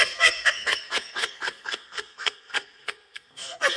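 A person laughing in rapid, high-pitched snickers, about five a second. The laughter thins out after about three seconds and picks up again just before the end.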